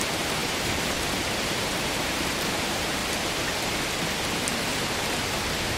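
Steady, even sizzling of hot oil deep-frying potato fries.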